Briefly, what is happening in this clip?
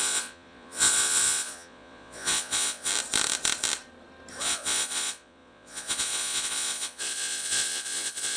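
MIG welder laying weld on a steel engine-mount bracket in a series of short bursts with brief pauses between them.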